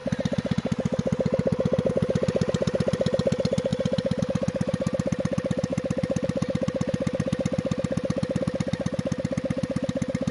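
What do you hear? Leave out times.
Rebuilt 110cc single-cylinder four-stroke engine in an old step-through motorcycle, breathing through a pod air filter, running steadily at idle on its stand as it is tested.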